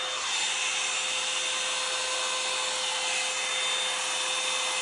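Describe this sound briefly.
Revlon paddle-brush hair dryer running steadily on its high setting, a constant whir of the fan with a steady whine, as it is drawn through a section of hair.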